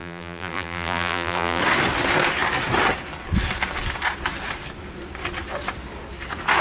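Old, dry newsprint rustling and crackling as a newspaper is unfolded and its pages turned, in a long rustle in the first half and a short one near the end.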